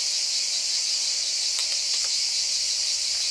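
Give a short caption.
A steady, shrill chorus of cicadas.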